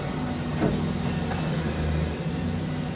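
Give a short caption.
Caterpillar 330D2 excavator's diesel engine running steadily under digging load, with a few short knocks as the bucket works the dirt.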